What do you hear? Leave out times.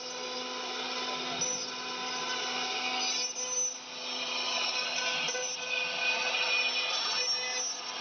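CNC router spindle running with a steady whine as its bit carves grooves into a wooden ring turned on a fourth-axis rotary.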